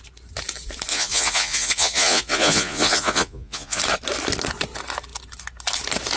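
Plastic wrapper of a baseball card pack crinkling and tearing as it is opened and handled, in a run of short rustles that stop shortly before the end.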